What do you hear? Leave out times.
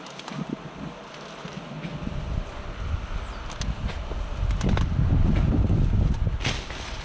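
Dense vines and brush being pushed through and cut: rustling and snapping foliage with sharp cracks, several in quick clusters, over a low rumble that swells and fades.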